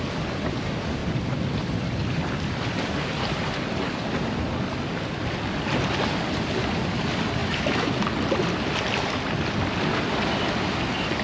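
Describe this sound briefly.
Seaside ambience: small waves washing against shoreline rocks, with wind across the microphone, steady throughout, and a few short clicks.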